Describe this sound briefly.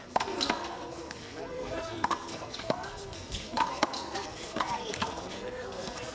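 Big blue rubber handball being slapped by hand and bouncing off concrete walls and floor in a rally.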